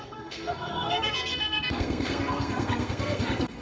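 A motor vehicle passing through a talking crowd: a short horn toot about a second in, then its engine running with a rapid, steady beat for about two seconds.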